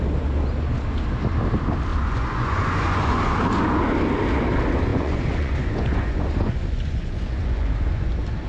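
Wind buffeting the microphone of a camera on a moving bicycle, a steady low rumble, with road traffic going by; a vehicle passes, louder, about three to five seconds in.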